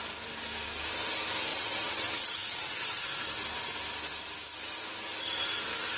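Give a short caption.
A belt grinder's abrasive belt running against a wooden knife handle.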